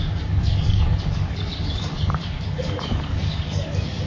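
Small birds chirping rapidly and repeatedly, many short high chirps overlapping, over a low steady rumble.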